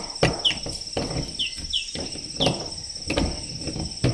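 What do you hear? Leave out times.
Irregular knocks and handling clatter from work on the tank fitting, over a steady high-pitched insect trill, typical of crickets. Runs of short high bird chirps come several times.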